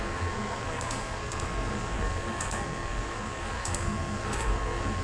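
Clicks of a computer mouse and keyboard, about six short clicks, mostly in close pairs, spread over a few seconds. Under them runs a steady hiss and hum of the recording setup.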